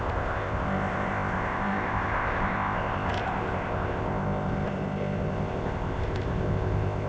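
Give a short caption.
Union Pacific diesel locomotives leading a freight train approach, their engines running with a steady low rumble and a held hum that grows a little louder. A few faint clicks sound over the top.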